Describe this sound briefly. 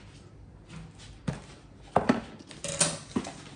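Things being handled on a kitchen counter: scattered light clicks and knocks.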